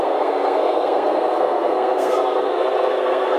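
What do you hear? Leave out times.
On30 model train running on its track: a steady whir from the locomotive's motor and gears, with the wheels rattling over the rails.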